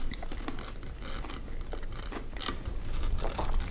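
A person chewing a mouthful of sandwich with crispy fried onion strings, giving irregular small crunchy clicks.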